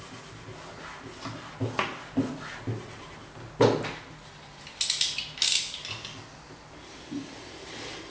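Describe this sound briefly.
Paper stencils and a wide roll of tape being handled on a wooden board: intermittent rustling, scraping and light knocks, with the tape pulled off the roll and pressed down.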